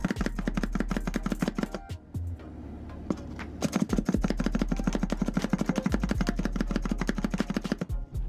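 Sunbeam Quick Chop plunger-style hand chopper being pumped rapidly, its spring-loaded blades clacking down through an onion onto a plastic cutting board. It pauses about two seconds in, resumes about four seconds in and stops near the end.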